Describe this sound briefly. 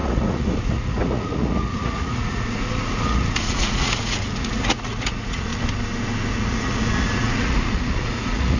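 Caterpillar 325B tracked excavator's diesel engine running steadily under load while its demolition grab tears apart a house roof.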